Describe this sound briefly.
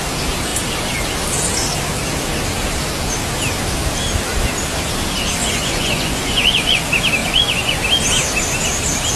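Diademed tanager singing.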